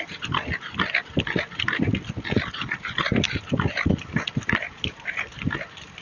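Wild boar grunting and huffing in short, irregular bursts, several a second, as it runs alongside a slow-moving car.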